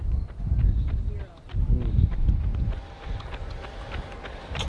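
Gusty wind rumbling on the microphone over the quick, light patter of running footsteps on asphalt.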